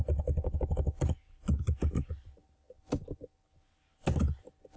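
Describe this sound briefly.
Typing on a computer keyboard.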